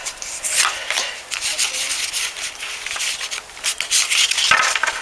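Pokémon booster pack being opened by hand: the foil wrapper rustling and crinkling, then trading cards sliding and rubbing against each other, with a few sharp clicks and a louder knock near the end.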